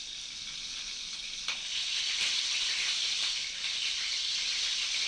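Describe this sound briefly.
Cencaru (torpedo scad) frying in hot oil in a pan: a loud, steady sizzle that eases off a few times and swells back. Light knife taps on a cutting board come through it as shallots are sliced.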